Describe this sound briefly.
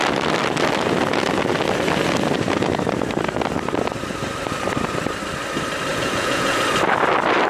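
Honda CBR929RR FireBlade sport bike's inline-four engine running hard while riding across wet sand, under a steady rush of wind noise.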